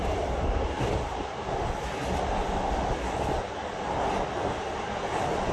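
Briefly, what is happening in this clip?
Passenger train running along the track, heard from inside the carriage: a steady rumble and rush of wheels on rails.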